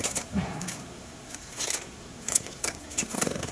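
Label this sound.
bird feeder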